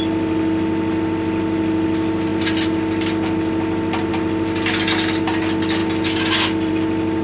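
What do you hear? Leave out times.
An engine idling steadily, its pitch unchanging.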